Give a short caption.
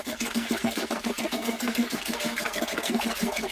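A run of sharp clicks and knocks as small metal bicycle-lamp parts are handled and set into a plastic tub.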